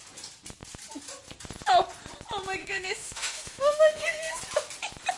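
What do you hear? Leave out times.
Small dogs in a pet carrier whining and yipping in high, wavering cries, among clicks and rattles as the carrier is handled.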